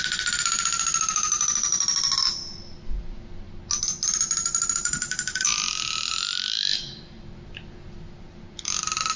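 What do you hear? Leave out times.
Teeth of a comb drawn slowly across a binaural microphone.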